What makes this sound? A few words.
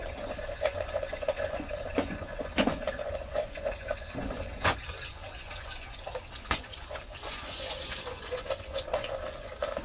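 cloth wiping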